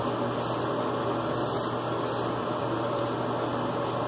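Straight razor scraping through lathered stubble on the cheek in a series of short strokes, each a brief crisp rasp, over a steady low hum.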